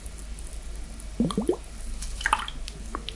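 Liquid sloshing and gurgling inside two small capped glass flasks tipped near the microphone, with a quick run of rising gurgles about one and a half seconds in and a few light clicks.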